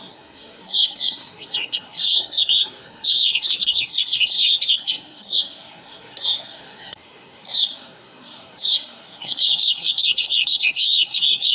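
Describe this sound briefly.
Kecial kuning (Lombok yellow white-eye, a Zosterops) singing.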